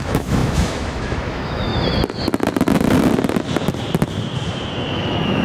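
Aerial fireworks bursting in a rapid run of bangs and crackling reports, with a low rumble swelling near the end. High whistling fireworks sound twice, the second longer and slowly falling in pitch.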